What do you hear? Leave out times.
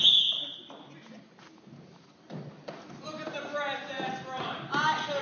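Actors running and thudding on a stage.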